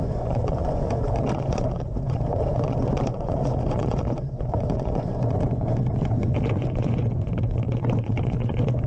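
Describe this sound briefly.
Mountain bike ridden fast over a dirt forest trail: a loud, steady rumble of tyre and wind noise on the bike's microphone, with a few sharp knocks and rattles from the bike over bumps.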